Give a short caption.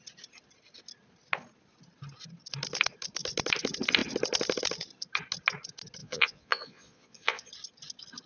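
Chalk being crushed and ground into powder under a block rubbed over a hard surface.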